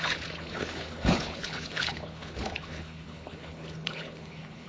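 A hooked bass splashing at the surface beside the boat as it is played in, with one sharp thump about a second in. A steady low hum runs underneath.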